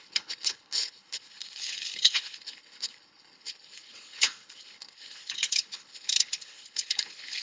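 Half-inch-drive hand ratchet on socket nuts behind a steering knuckle: scattered sharp metal clicks and clinks, then quick ratcheting ticks near the end as the loosened nuts are turned off.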